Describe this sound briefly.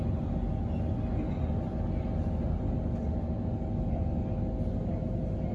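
Inside the carriage of a Kawasaki C151 metro train slowing into a station.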